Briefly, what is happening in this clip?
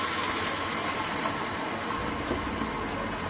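Potatoes and peas in masala sizzling and bubbling steadily in a kadai.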